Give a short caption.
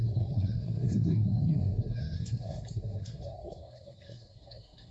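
Birds calling in short, repeated calls over a low steady rumble.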